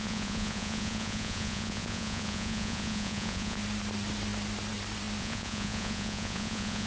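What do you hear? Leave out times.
Steady hiss and low hum from an old film soundtrack with no sound on it, with two faint clicks.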